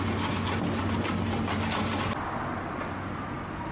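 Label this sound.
kitchen noise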